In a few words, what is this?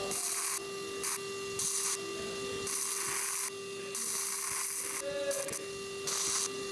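electrocautery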